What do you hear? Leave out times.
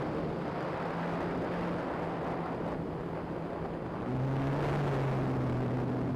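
Blade Chroma quadcopter's motors and propellers in flight: a loud buzzing hum whose pitch steps up and down with the throttle, over a rush of air noise.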